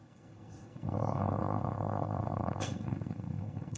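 A man's low, creaky, drawn-out hesitation sound, like a long 'eeh', starting about a second in and lasting nearly three seconds.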